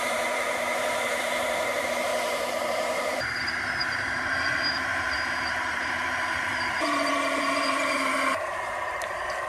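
A radio-controlled O&K L25 model wheel loader running under load as it pushes sand and stones with a dozer blade: a steady whine with a low hum. The tone shifts abruptly about three and a half seconds in and twice more later on.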